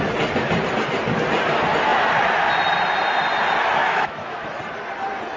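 Stadium crowd noise, a steady roar that swells in the middle and then cuts off abruptly about three-quarters of the way in, giving way to a quieter crowd hum.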